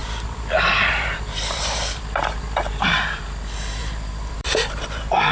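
Several breathy, gasp-like sounds about a second apart, with a few sharp clicks between them. The last gasp, near the end, is the loudest and drops in pitch.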